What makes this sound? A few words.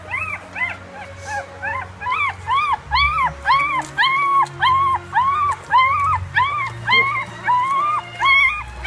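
puppy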